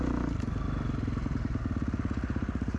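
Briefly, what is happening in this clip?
Enduro motorcycle engine running hard on a trail ride, its pitch rising and falling with the throttle, with a few sharp knocks.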